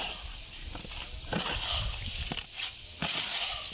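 Wet concrete sliding and pouring out of a tipped wheelbarrow into wooden formwork, with two sharp knocks about a second and a half and three seconds in.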